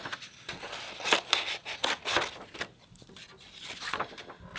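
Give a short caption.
Scissors snipping through black construction paper, with a run of short crisp cuts.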